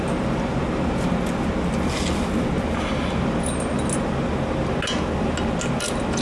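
Small metal clicks and clinks of sway bar end-link hardware (bolt, washers, spacer) being worked into place by hand at the lower control arm, with a sharp click about four and a half seconds in and a few lighter ones just after, over a steady low hum.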